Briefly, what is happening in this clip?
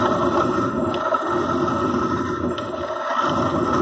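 Car alternator run as a motor from an 800 W ebike controller, spinning steadily with a whine, while the edge of a hand file scrapes against the nut on its spinning shaft to grind it down.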